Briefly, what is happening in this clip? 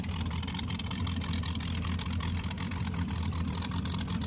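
Powerboat engines idling low as the boats move slowly in line.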